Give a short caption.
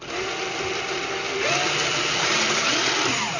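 Cordless drill running in several short bursts, spinning a Lego V12 engine model through its drive shaft. The last and longest run is the loudest and rises in pitch.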